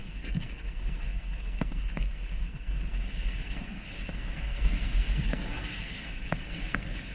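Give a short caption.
Mountain bike riding down a trail heard from a helmet-mounted GoPro.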